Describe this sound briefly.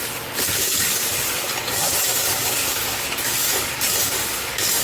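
Fried peanuts being stirred with a metal spoon in a plastic colander: an uneven rattling shuffle of nuts against the spoon and colander, in irregular strokes.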